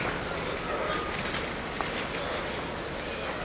Montreal: Gare Centrale, inside arriving train - Gare Centrale, inside arriving train
equipment used: M-Audio MicroTrack II w/ Soundman CXS OKM II Binaural Mic
Binaural recording inside Amtrak train #68 (NY to Montreal) as it arrives at Gare Centrale